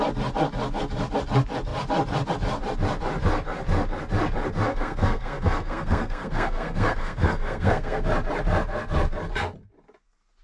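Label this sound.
hand saw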